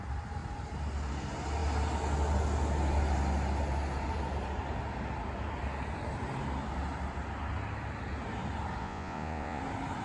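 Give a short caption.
A 2002 Blue Bird International 3800 school bus passes close by.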